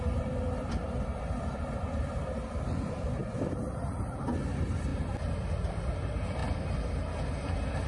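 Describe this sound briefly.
Hydraulic excavator's diesel engine running steadily, a continuous low rumble.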